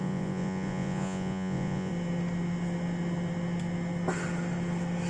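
Microwave oven running at 600 watts: a steady, even hum.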